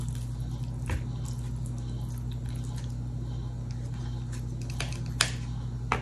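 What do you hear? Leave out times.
Kitchen scissors snipping raw chicken thighs into bite-sized pieces: scattered short snips and clicks.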